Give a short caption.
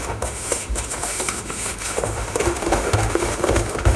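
A coated wire whisk beating a liquid batter in a stainless-steel bowl.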